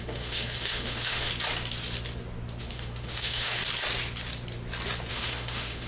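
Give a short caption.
Wrappers of 2020 Bowman baseball card packs crinkling in irregular sharp crackles as packs are handled and opened, over a steady low hum.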